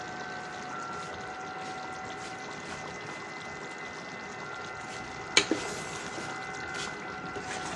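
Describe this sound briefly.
Thick sauce simmering and bubbling around chicken pieces in a stainless steel pan, with a steady high hum underneath.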